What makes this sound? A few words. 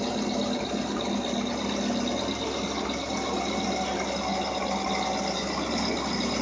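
railcar mover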